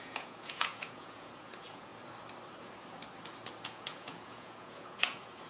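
Small plastic acrylic paint bottles clicking and knocking as they are picked up, handled and set down, a string of sharp taps with the loudest one about five seconds in.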